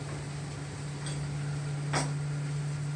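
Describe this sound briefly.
A few sharp clinks and knocks of cooking utensils against a pot.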